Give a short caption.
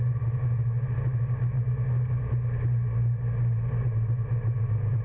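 The 1966 Ford Mustang's 347 stroker small-block V8 running loud and steady at low speed, heard from inside the cabin.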